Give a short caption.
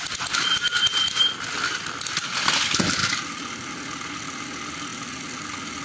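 Small electric motors and plastic gears of battery-powered toy trains rattling and whirring as two engines push against each other on plastic track.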